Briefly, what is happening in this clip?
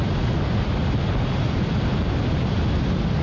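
A Porsche driven hard on a race track, heard from a low-mounted camera: a steady mix of wind buffeting on the microphone, tyre and road noise and the engine underneath, with the car reaching about 100 mph on the straight.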